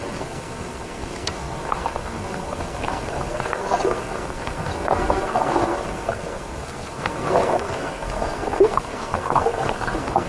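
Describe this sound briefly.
River water running steadily, with soft splashes and sloshing of water now and then, as from wading through the current.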